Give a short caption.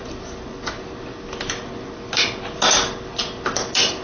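Snow crab being eaten close to the microphone.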